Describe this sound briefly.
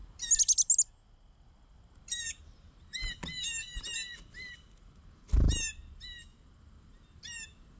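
Birds chirping over and over in short, high, downward-slurred notes.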